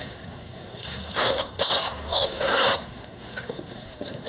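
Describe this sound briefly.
Hands kneading soft, sticky dough, pressing and scraping it against a stainless steel bowl.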